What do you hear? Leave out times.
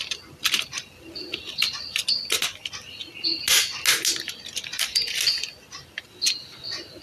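Irregular small plastic clicks and taps from handling a JVC car stereo's detachable faceplate, as its keypad circuit board is seated in the plastic housing and the buttons are pressed.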